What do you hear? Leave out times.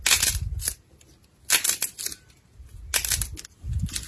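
Hands working slime.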